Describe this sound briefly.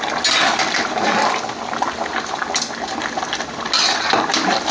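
A metal ladle stirring a large stockpot of simmering onion and tomato gravy: wet sloshing and squelching.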